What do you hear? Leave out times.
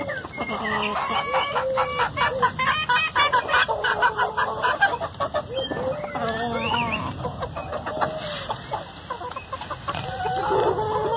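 A flock of chickens clucking as they feed, over a busy patter of sharp pecking taps as beaks strike bread and the packed earth.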